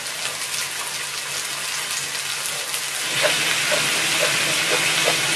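Pork neck, mushrooms and vegetables sizzling on a hot grill pan: a steady frying hiss with small crackling pops. About three and a half seconds in, the sizzle gets louder and brighter once fresh raw slices of pork neck are on the pan.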